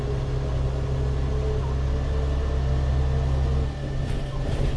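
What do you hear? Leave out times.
MCW Metrobus double-decker's diesel engine and drivetrain heard from inside the lower saloon while under way, with a whine that rises slowly in pitch.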